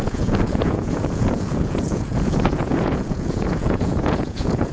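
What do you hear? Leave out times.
Wind buffeting the camera microphone: a loud, steady, gusting low rumble.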